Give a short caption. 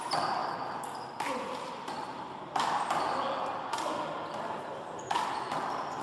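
Repeated sharp smacks of a small rubber handball struck by hand and hitting the wall and floor during a doubles rally, with voices talking underneath, in an echoing hall.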